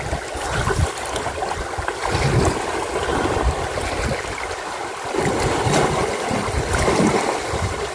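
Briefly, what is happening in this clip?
Water sloshing and splashing as African elephants swim and wade in a waterhole, with wind buffeting the microphone.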